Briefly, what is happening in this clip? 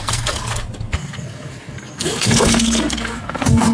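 Car tyre rolling over and crushing toys.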